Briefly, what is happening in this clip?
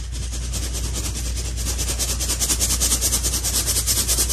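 Fine dry baking soda falling in a stream onto a powder heap.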